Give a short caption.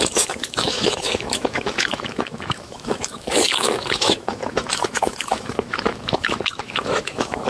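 Close-miked eating sounds: biting, chewing and crunching, with wet tearing as gloved hands pull cooked meat apart on the bone. Many sharp, irregular crunches and smacks follow one another throughout.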